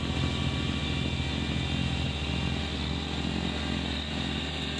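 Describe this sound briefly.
Kubota B3200 compact tractor's three-cylinder diesel engine running steadily under load, driving its front-mounted PTO snowblower as it throws slush.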